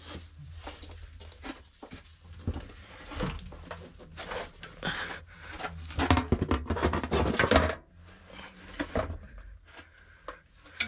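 Irregular knocks, scrapes and clatter as a cut-to-size platform is worked under a cast iron submersible pump in its sump pit. The loudest run of clatter comes about five and a half to seven and a half seconds in.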